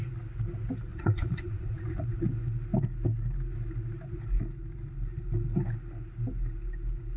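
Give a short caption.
Muffled, steady rush of wind and water on an Olson 25 sailboat beating upwind through choppy water, with frequent short, sharp knocks.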